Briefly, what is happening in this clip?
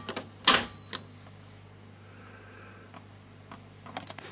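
Sharp clicks of the AVO VCM 163 valve tester's switches being worked.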